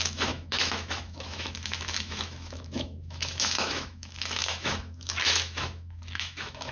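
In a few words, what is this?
slime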